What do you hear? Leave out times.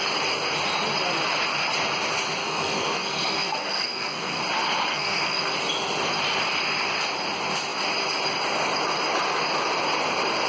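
Glass bottle washing machine running: a steady rush of water spray mixed with machine noise.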